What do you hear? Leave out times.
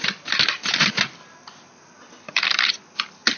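Computer keyboard typing in short bursts of keystrokes.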